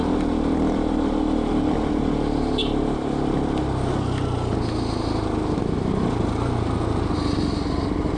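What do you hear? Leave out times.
Motorcycle engine running under way, its pitch falling and climbing again several times as speed and revs change, over a steady rushing noise.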